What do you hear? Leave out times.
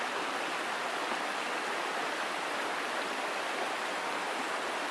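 Mountain stream running over rocks, a steady rushing of water.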